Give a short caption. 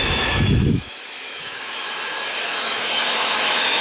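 Boeing 737-200's Pratt & Whitney JT8D turbofans running at taxi power: a steady roar with high, steady whining tones.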